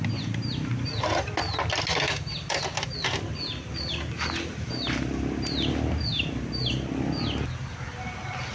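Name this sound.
bird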